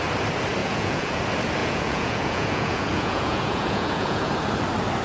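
Steady rushing of water pouring out of a hydroelectric powerhouse's outflow into the river below.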